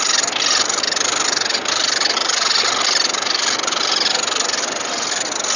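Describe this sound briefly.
Steady rush of running water.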